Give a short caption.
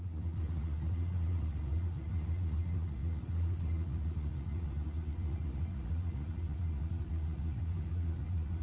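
Turbocharged LS V8 swapped into a 1995 Mustang GT, idling steadily with a loud, low rumble.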